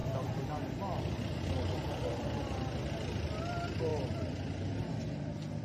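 Scattered voices of people talking over a steady low rumble.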